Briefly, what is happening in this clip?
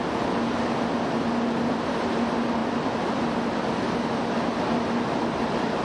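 Steady train hum over a constant rushing noise at a Shinkansen platform. It neither rises nor fades, so it comes from a train standing at the platform rather than from the one pulling away.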